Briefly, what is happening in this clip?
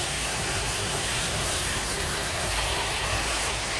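Garden hose spraying water into a dirt-clogged air-conditioning condenser coil, a steady hiss and splatter of water on the metal fins and louvered panel. The running condenser unit adds a steady mechanical drone underneath.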